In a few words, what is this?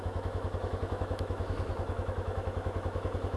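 motorcycle engine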